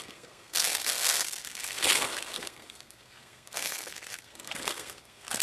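Clear zip-lock plastic bags crinkling and rustling as a hand sorts through and gathers up a pile of packed gear, in several bursts, the longest lasting about two seconds starting about half a second in.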